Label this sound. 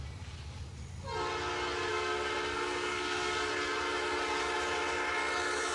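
freight train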